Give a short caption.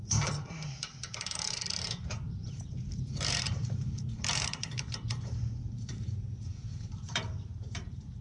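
Hand ratchet with socket and extension clicking in quick runs of strokes as a bumper-bracket bolt is turned.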